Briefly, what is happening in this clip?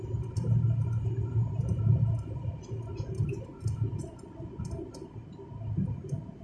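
Road and engine noise inside a moving car's cabin at highway speed: an uneven low rumble that swells and fades, with a thin steady whine above it.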